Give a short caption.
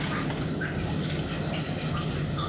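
Raw chicken pieces being put into an aluminium pot of water, heard as a few faint clicks and knocks over a low steady hum.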